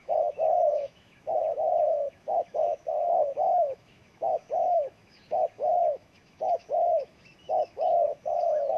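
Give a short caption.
Spotted dove cooing in short, repeated notes.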